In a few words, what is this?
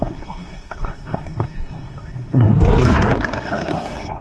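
air bubbles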